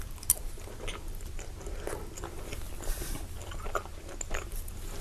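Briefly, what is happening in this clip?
Close-miked chewing of soft ravioli: wet mouth sounds with many sharp clicks and smacks.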